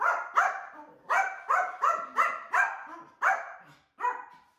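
Yorkshire terrier barking protectively at two people hugging: a rapid series of about ten sharp barks in quick runs, with short pauses between them.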